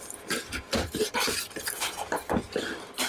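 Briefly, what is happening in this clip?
Cardboard boxes being handled and opened by hand: an irregular run of short scrapes, taps and rustles of cardboard sliding and flaps being pulled open.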